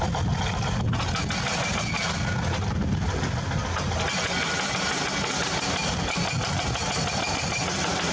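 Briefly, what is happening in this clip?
A steady engine-like running sound with a low hum that keeps on without a break.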